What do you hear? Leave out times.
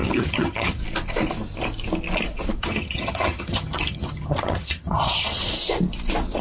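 Close-miked biting and chewing of a crisp deep-fried shrimp patty (shrimp twigim): repeated dry crunches as the fried batter breaks.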